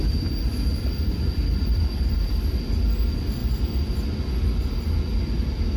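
Low, steady rumble of a vehicle driving on a rough road, with a short falling tone just after the start.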